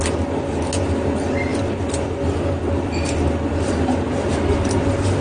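Small kitchen knife cutting celery leaves and stems held over a plate: faint, crisp cuts at irregular intervals over a low steady hum.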